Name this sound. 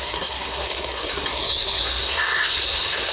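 bird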